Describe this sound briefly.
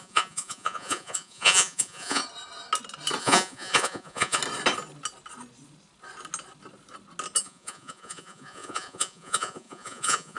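Lengths of aluminium T-slot extrusion clinking and knocking against one another and against a steel plate as they are handled and fitted together, in irregular metallic clatter.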